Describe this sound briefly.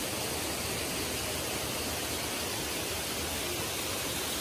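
Steady rushing of water from a waterfall tumbling over rocks into a stream pool.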